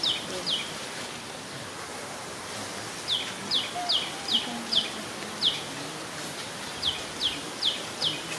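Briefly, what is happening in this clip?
A small bird calling faintly.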